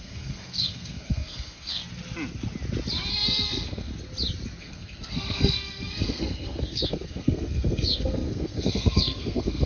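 Livestock bleating twice: two long, wavering calls about three and five and a half seconds in. A bird repeats a short falling chirp about once a second.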